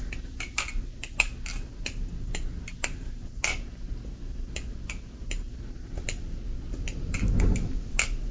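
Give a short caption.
Balisong trainer being flipped: faint, irregular clicks and clacks as the handles swing and knock against the blade.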